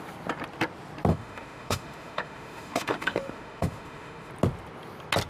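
Firewood being chopped and handled: sharp wooden knocks at irregular intervals, some single and loud, others in quick clattering clusters.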